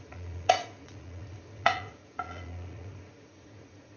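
A spoon scooping thick prawn gravy out of the cooking pan, scraping and knocking against the pan three times with short ringing clinks.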